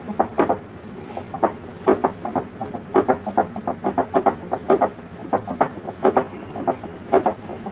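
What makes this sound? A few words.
rattling objects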